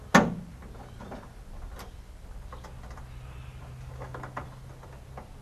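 Small clicks and taps of a hand screwdriver tightening a bolt into a bonnet protector under a raised car bonnet, with one sharp knock a fraction of a second in and another about two seconds in.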